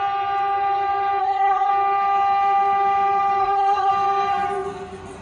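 Train horn sounding one long, steady blast on two tones that stops about four and a half seconds in, with the noise of the arriving train underneath.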